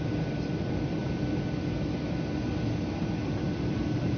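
Cabin noise of a Boeing 737-800 descending on final approach: the steady drone of its CFM56 jet engines and the airflow past the fuselage, with a steady hum running through it.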